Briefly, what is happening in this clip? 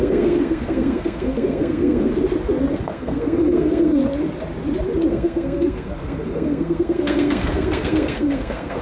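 A flock of domestic pigeons cooing, many low, warbling coos overlapping without a break.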